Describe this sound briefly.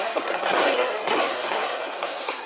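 Fireworks and firecrackers going off in quick succession: many sharp bangs over a steady crackle.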